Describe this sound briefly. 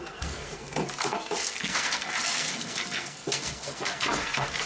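Cardboard trading-card box being handled and opened by hand: sliding, tapping and scraping of the box and its flaps.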